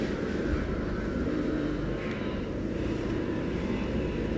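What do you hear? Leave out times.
Steady low hum of a running machine, with no strong changes.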